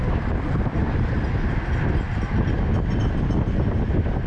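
Steady wind rushing over the microphone of a camera mounted on a racing bicycle at speed, mixed with the road noise of a bunch of road bikes riding close together.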